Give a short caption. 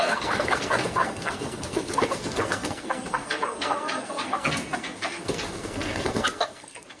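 Chickens clucking, with many short sharp clicks or taps throughout.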